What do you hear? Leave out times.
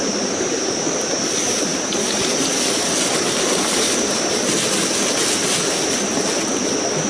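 Insects droning steadily at one high pitch over the even rush of a stream's flowing water.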